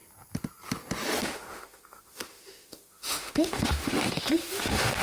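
A page of a paper comic book being turned by hand, with paper rustling and handling noises that grow louder and denser from about three seconds in.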